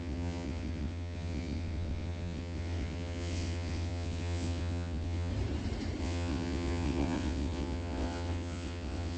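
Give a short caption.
Double-stack intermodal freight cars rolling past: a steady low rumble of steel wheels on rail, with irregular clacks as the wheels cross rail joints.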